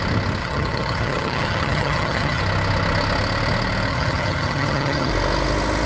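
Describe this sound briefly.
Cat 525 grapple skidder's diesel engine running steadily at idle.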